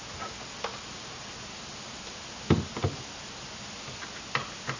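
Sparse small clicks and taps of a screwdriver and steel screws against an aluminium camera-flash cage as the screws are driven in, with two slightly louder knocks about two and a half seconds in.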